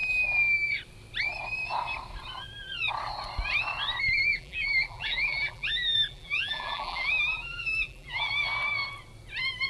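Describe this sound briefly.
Coyotes yipping and howling together: several voices rise and fall over one another in runs broken by short pauses.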